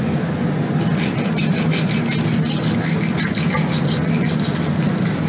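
Toothbrush scrubbing a Maltese puppy's teeth: quick scratchy bristle strokes, several a second, starting about a second in, over a steady low hum.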